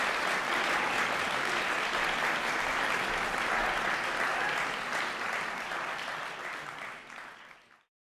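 Audience applauding steadily, the clapping fading out near the end and then cutting off to silence.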